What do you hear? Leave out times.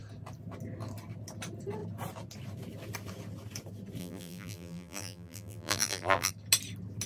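Metal spoons clinking and scraping on ceramic plates of chatpate, mixed with crunchy chewing of the puffed-rice snack.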